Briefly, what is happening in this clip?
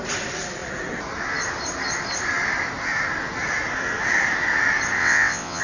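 Birds calling.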